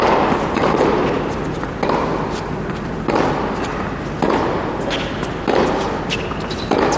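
Tennis rally on an indoor hard court: the ball is struck back and forth with sharp racket hits about every second and a quarter, with ball bounces between. Each hit rings briefly in the arena's echo.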